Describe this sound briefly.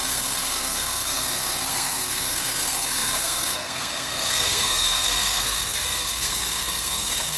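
Band saw cutting lengthwise through a timber plank.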